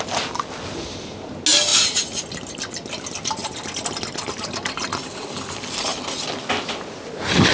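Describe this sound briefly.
Camping cookware being handled while coffee is made: light clinks and knocks of a metal pot, lid and cups, with liquid dripping.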